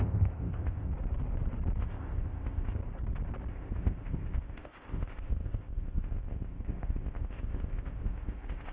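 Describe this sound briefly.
Wind buffeting the microphone of a helmet-mounted camera on a bike ridden fast down a dry gravel track. Under it run the crunch and rattle of the tyres and bike, with scattered sharp clicks and knocks from stones and the frame.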